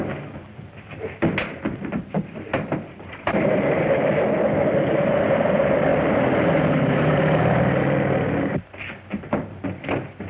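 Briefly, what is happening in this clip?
Rapid, irregular clicking and tapping, broken by two long stretches of steady rolling rail noise from a runaway boxcar running on the track.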